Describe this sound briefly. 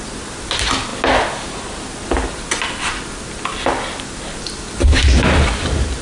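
A metal fork clicking and tapping against a plastic food container while it turns bread slices soaking in egg mixture, a few sharp ticks spread out.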